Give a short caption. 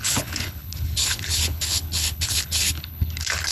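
Aerosol spray-paint can (Diton Premium) hissing in many short bursts, one after another, as a repeat coat is laid on to make the finish glossier.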